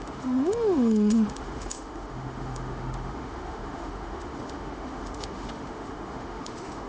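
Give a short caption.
A person chewing a bite of banana spring roll with her mouth closed.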